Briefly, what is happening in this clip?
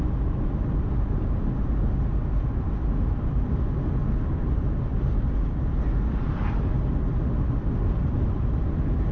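Car driving at road speed, heard from inside the cabin: a steady low rumble of tyres on the road and engine that does not change.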